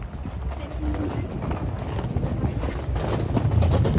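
Busy city street ambience heard while walking with a handheld camera: footsteps on paving, wind rumbling on the microphone, and passers-by talking.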